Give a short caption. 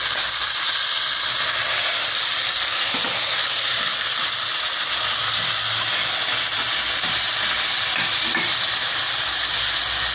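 Chicken pieces frying in hot oil with onions and garlic, a steady sizzle that builds as the meat goes into the pan, stirred with a metal spatula that clicks against the pan a few times.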